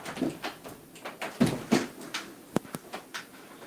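Irregular soft thumps, clicks and rustles of someone walking about a small room, with handling noise from a handheld camera.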